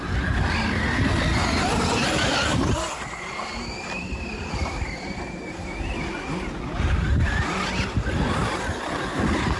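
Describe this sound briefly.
Electric RC cars, a Traxxas Slash 4x4 VXL short course truck and an XRAY XB8e buggy, running on a dirt track, their brushless motors whining up and back down as they accelerate and brake.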